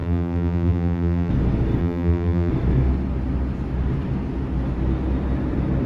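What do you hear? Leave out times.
Tour boat's motor running steadily, a low even hum that holds through without letting up.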